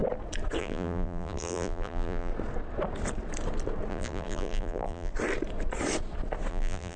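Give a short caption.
A person eating: biting and chewing with wet mouth sounds, and irregular sharp smacks and clicks throughout.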